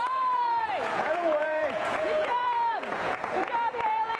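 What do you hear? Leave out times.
Game sounds of a high school basketball game in a gym: sneakers squeaking on the hardwood floor, the ball bouncing, and spectators' voices.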